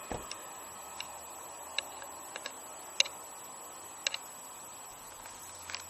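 Steady rush of a fast-flowing creek, with a thump near the start and a dozen scattered sharp clicks over it.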